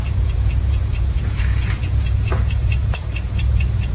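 Roxhall wall clock's key-wound mechanical movement ticking faintly and evenly, about three ticks a second: the movement is running in good working order.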